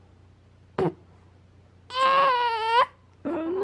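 An eight-week-old baby on his tummy gives one loud, wavering cry lasting about a second, about halfway through, followed by a shorter, lower vocal sound near the end.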